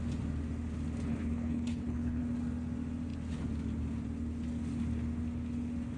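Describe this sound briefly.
ODB LCT650 truck-mounted leaf vacuum running steadily.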